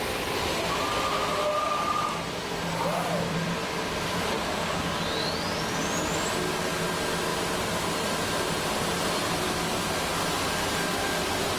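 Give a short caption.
Masterwood Atlas 5XL 5-axis CNC machining center running, a steady hiss and hum.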